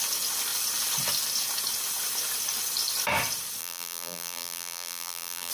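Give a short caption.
Kitchen knife knocking on a wooden cutting board a few times while slicing octopus.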